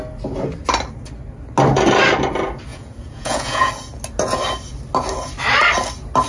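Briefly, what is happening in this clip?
A metal spoon scraping and knocking against a metal pan as roasted semolina is scooped out of it.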